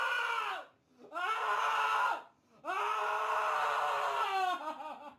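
A young man screaming in three long, held cries with short breaks between them. The last cry fades out about four and a half seconds in.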